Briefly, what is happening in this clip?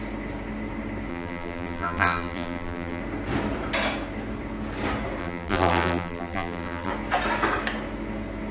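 Metal spoon scraping and clinking against a frying pan as diced chicken and tomato are stirred, in irregular knocks and scrapes.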